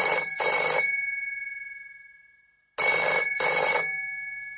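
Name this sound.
telephone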